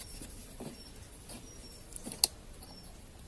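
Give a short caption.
Plastic clicks and light knocks of a car's lower dashboard trim panel being handled while a wiring connector is plugged in behind it, with a few sharper clicks spread through.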